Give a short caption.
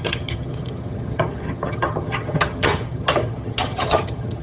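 Irregular light clicks and knocks as hard items are handled around an electric coil stove, including its control knobs being turned, over a steady low hum.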